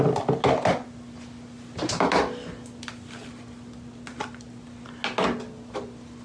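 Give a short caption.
Small plastic jars of paste and their lids being handled on a wooden table.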